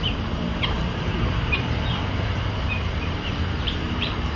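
Scattered short, high bird chirps, several a second apart, over a steady low outdoor rumble.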